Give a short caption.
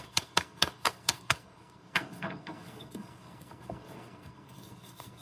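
Wooden rolling pin rolling out flatbread dough on a marble rolling board: rubbing and scattered knocks of wood on stone.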